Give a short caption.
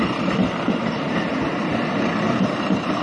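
Shimabara Railway Cafe Train, a two-car diesel railcar, passing close by: its running rumble swells and fades.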